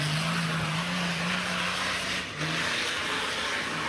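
Off-road 4x4's engine running hard under load, its note rising slowly, then easing off for a moment about two and a half seconds in before pulling steadily again.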